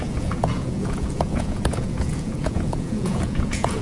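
Stylus tapping and clicking on a tablet screen while drawing, in irregular short taps a few times a second, over a low steady background rumble.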